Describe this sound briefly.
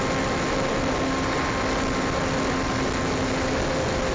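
RC airplane's motor and propeller running steadily in flight, heard from an onboard camera with loud wind rush over the microphone and a faint, steady whine underneath.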